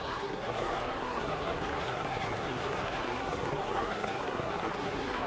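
Outboard engines of an RNLI inshore lifeboat running steadily under a constant rushing noise.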